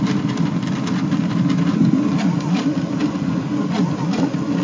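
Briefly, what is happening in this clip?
High-speed delta 3D printer printing: its stepper motors whir and buzz in a steady, dense run as the print head darts across the bed, with scattered faint ticks.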